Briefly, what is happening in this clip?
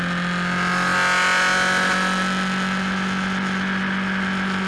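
Suzuki V-Strom 1000's V-twin engine running hard at track pace.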